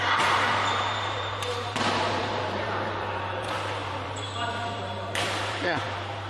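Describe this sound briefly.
Badminton being played in a large hall: sharp racket strikes on the shuttlecock, short high squeaks of shoes on the court floor and distant voices, all echoing, over a steady low hum.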